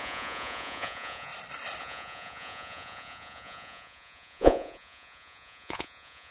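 Compressed air blowing the last water out of an open ball valve on a garden watering pipe: a steady hissing spray of air and water that slowly weakens as the line empties. A single loud thump comes about four seconds in, and a few sharp clicks follow near the end.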